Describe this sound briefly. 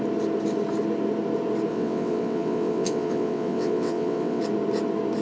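Mechanical pencil scratching on paper in many quick short strokes, with a steady hum underneath.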